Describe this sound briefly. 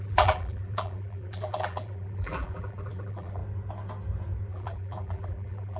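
Handling noise from a metal DRO linear scale being held and slid against a milling machine's cast-iron column: scattered clicks and rubbing scrapes.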